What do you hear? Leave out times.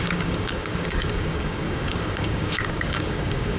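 Scattered faint clicks and light scrapes of a knife blade working at a rubber rim strip, cut from an old inner tube, on a spoked dirt bike rim, as a hole is cut through the strip.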